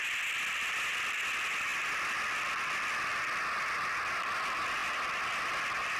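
A loud, steady hiss of noise with no pitch or rhythm.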